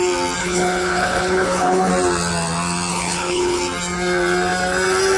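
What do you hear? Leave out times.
Control-line stunt model airplane's engine running continuously as the plane circles and loops, its pitch rising and falling as it swings around the pilot.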